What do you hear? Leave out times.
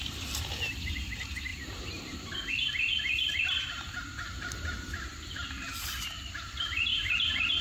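Birds singing in the background.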